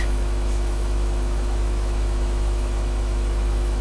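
Room tone: a steady low electrical hum with faint hiss. A short burst of hissy noise comes at the very start and another just before the end.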